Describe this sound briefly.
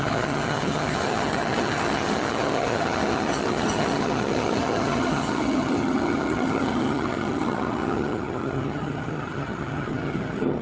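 Stadler Variobahn five-section low-floor tram running past on its rails, a steady rolling and motor noise.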